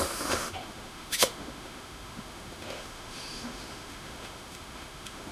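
A person slurping a strand of instant noodles from a cup, about a second long near the start, followed by a single sharp click.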